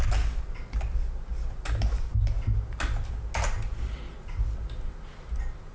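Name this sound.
keyboard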